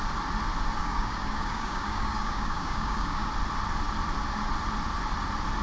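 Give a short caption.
Steady drone of a light aircraft's piston engine and propeller in level cruise flight, with a deep hum under an even rush of noise.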